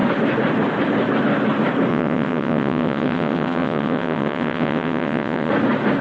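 NSWGR steam locomotive working away, its exhaust beating in a rapid, even chuff over a steady hiss of steam.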